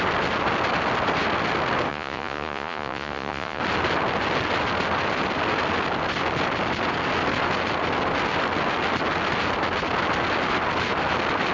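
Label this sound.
wind noise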